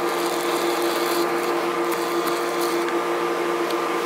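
NEMA 17 bipolar stepper motor stepping under an L298 driver, giving a faint, steady whine of a few held tones, with a few faint high clicks.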